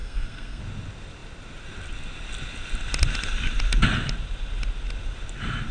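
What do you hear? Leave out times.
Wind buffeting the microphone in an uneven low rumble.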